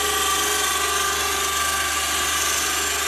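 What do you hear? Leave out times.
Small electric winch motor lifting a snowblade frame by cable, running with a steady whine.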